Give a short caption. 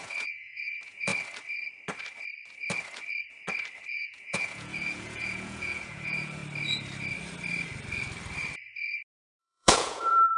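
Crickets chirping in a steady, fast pulse.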